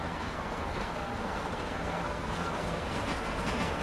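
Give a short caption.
Passenger train coaches rolling past on the rails, their wheels clacking over the rail joints.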